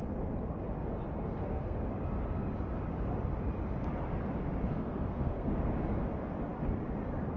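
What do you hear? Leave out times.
Steady low rumble of distant trains and city traffic, heard outdoors from a height, with no single sound standing out.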